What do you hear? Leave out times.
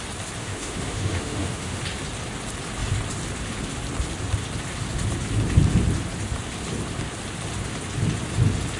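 Steady rain falling off a house.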